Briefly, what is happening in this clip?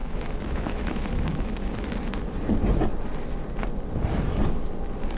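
Hands scooping, squeezing and pressing loose powdered gym chalk with crumbled chunks: soft crackling and rustling of the powder.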